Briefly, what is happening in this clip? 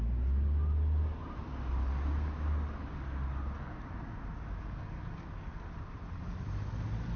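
Road traffic on the adjacent street.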